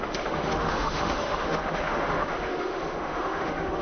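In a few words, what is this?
bicycle brakes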